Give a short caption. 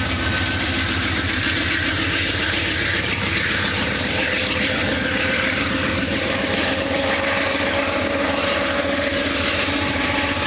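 Amtrak Cascades passenger train passing close by: the steady rumble of its coaches' wheels on the rails.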